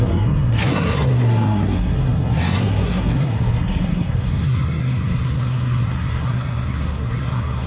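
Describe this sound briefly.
A car engine running steadily.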